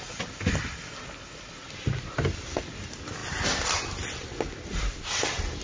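Water boiling in a steel wok over a wood fire, swishing as a whole octopus is dipped in and swirled with a ladle, with scattered light clicks.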